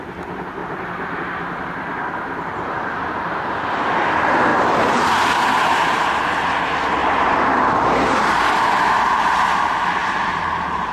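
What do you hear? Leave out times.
Road traffic passing close by: about four vehicles go by one after another, each rising and fading, and one has an engine note that drops in pitch as it passes.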